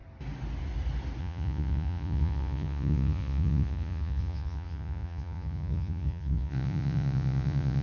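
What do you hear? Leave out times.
Classic car engines. First a car's engine running as it pulls away.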